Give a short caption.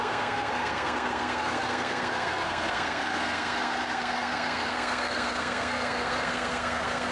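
Vintage Magirus-Deutz tipper truck's air-cooled Deutz diesel engine running steadily at low revs.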